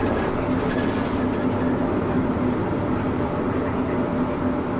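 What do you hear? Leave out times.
Kyoto City Bus heard from inside the cabin.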